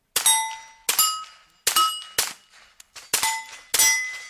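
A rapid string of about six rifle shots at steel targets. Most shots are followed by the ring of a struck steel plate, each plate at its own pitch.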